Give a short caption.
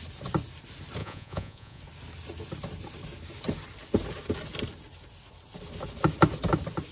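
Irregular light knocks, clicks and rubbing, like parts being handled, over a low hum.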